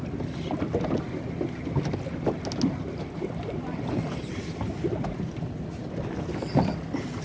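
Wind buffeting the microphone and water lapping against a small fishing boat's hull, with a few faint scattered knocks and a sharper knock about six and a half seconds in.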